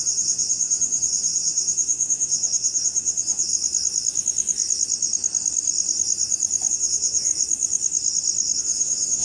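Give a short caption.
Night insect chorus: a dense, rapidly pulsing high-pitched trill that holds steady, with a fainter steady high tone from other insects beneath it.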